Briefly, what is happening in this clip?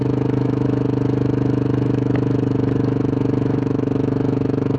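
Husqvarna 701 Supermoto's single-cylinder engine, with an aftermarket Wings exhaust, running at a steady pitch as the bike cruises at an even speed.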